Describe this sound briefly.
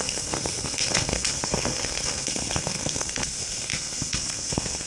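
Fire crackling: many irregular sharp pops and snaps over a steady hiss.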